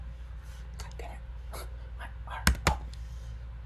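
Two sharp computer keyboard keystrokes about three seconds in, a fifth of a second apart, with faint whispered muttering before them.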